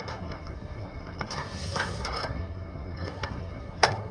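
Scattered metallic clicks of a Yamaha snowblower's carburetor throttle linkage being worked by hand; the throttle is gummed and sticking, which holds the idle at high revs. A short hiss comes about one and a half seconds in, and a sharper click near the end.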